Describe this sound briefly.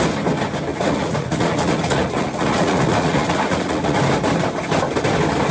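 Stripped-down front-loading washing machine running a violently unbalanced spin, its drum and loose cabinet parts clattering and banging nonstop as the machine lurches and bounces on a trampoline.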